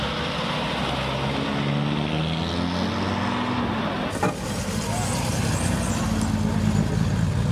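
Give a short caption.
Classic car engines pulling away one after another, among them a jeep and a Triumph TR7. Each engine revs up and changes gear, its pitch rising and dropping repeatedly.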